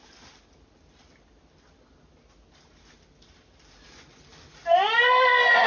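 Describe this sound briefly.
A woman's high wailing cries, each rising and falling in pitch.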